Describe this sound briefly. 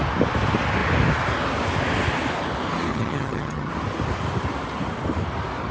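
Road traffic: cars passing on the street alongside, a steady hiss of tyres and engines, with wind buffeting the microphone.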